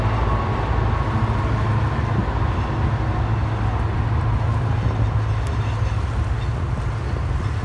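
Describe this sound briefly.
Diesel-hauled freight train passing, a steady low rumble.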